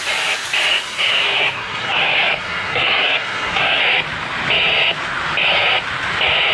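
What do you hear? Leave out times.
O scale Lionel model steam locomotive running on the layout.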